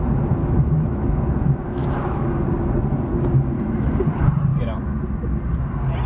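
Steady road and engine rumble inside the cabin of a moving car.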